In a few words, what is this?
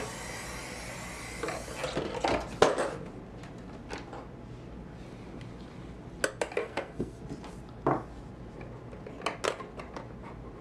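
balloon air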